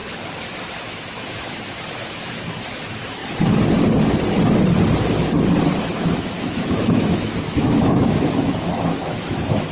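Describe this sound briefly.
Thunderstorm: steady rain hiss.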